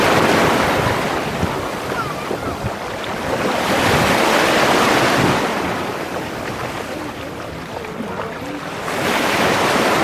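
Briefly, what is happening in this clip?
Small waves washing up and drawing back on a sandy shore.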